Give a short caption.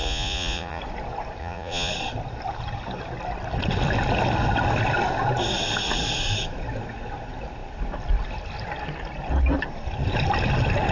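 A scuba diver breathing through a regulator, recorded underwater.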